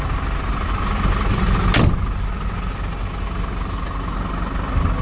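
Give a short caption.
MAN TGL 12.220 truck's four-cylinder diesel idling steadily.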